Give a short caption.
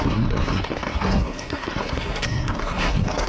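YT Capra mountain bike descending a rough dirt trail at speed: tyres rumbling and crunching over dirt, leaves and roots, with frequent rattles and knocks from the bike over bumps and wind rushing over the microphone.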